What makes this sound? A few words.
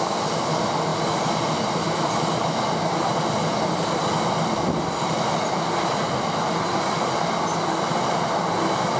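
freight train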